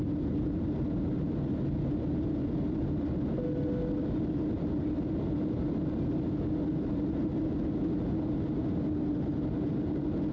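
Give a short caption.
Steady cabin drone of a Boeing 737-800 in cruise, heard from a window seat beside the wing: the rush of airflow and the CFM56 turbofans merge into an even low rumble with a steady hum.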